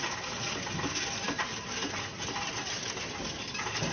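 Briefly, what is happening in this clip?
Loose unsorted coins jingling and clinking in a continuous clatter as they are tipped from a sieve-like tray into a coin-counting machine.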